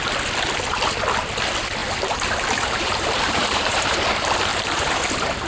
Lake shore, Kariba Lake, Sinazongwe, Zambia - rigs moving out on the lake for the night...
Kapenta fishing is big business at Kariba lake; for three weeks every months, the lake is filled with kapenta rigs fishing; in fact, from far away, a newcomer may think there's a big city out there in the dark; only one week over the full moon, there's quite; fishing is not permitted; each rig has at least two generators running, one to lift the net the other for movement of the rig...
Southern Province, Zambia, 7 July 2018